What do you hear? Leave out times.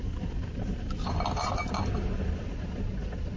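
Small seasoning bottles and their caps clinking and tapping as they are handled, shaken over a metal tin and put down. There are scattered light clicks.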